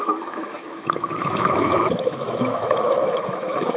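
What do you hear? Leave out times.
Scuba breathing through a regulator underwater.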